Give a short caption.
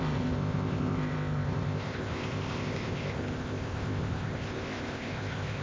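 Husqvarna YTA24V48 riding lawn tractor mowing: its 24 hp V-twin engine runs at a steady pitch under load, with the blades in the 48-inch deck whirring as they cut grass.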